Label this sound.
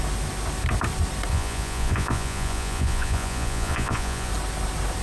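computer mouse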